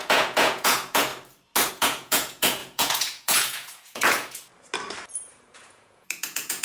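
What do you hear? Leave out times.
Bearded axe chopping into a piece of wood on a chopping block.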